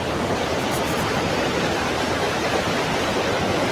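Muddy floodwater of a swollen river rushing over rock ledges in small cascades, a steady, even noise.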